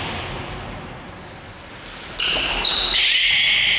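Basketball game sounds on a wooden gym court: a ball bouncing, then a loud high-pitched squeal from a little past halfway, lasting nearly two seconds, changing pitch once.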